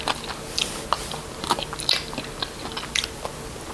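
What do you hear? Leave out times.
A person eating a fried chicken wing close to the microphone: scattered short crunches and mouth clicks of biting and chewing.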